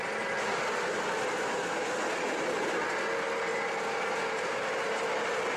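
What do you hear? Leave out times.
O gauge model steam train running on track: a steady rolling rumble and rattle of its wheels on the rails, with a faint held tone running through it.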